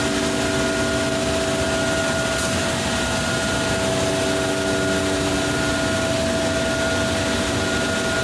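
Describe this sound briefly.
SCM CNC router running steadily: a whirring machine hum with several steady tones over a noisy hiss.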